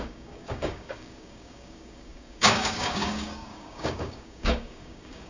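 A cast iron skillet going into an oven: a few light clicks, then a longer metallic scrape and rattle as it slides onto the oven rack about two and a half seconds in, and a low thud near the end as the oven door shuts.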